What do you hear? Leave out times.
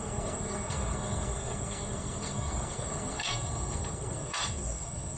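Steady high-pitched insect chorus.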